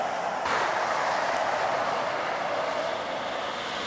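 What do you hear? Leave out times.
Motorway traffic going by.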